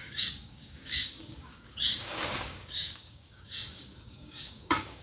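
A bird calling over and over in short high notes, roughly one every three-quarters of a second. A sharp knock comes just at the start and another about four and a half seconds in, and a brief rustle around two seconds in.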